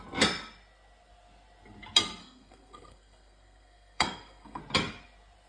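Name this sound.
dishes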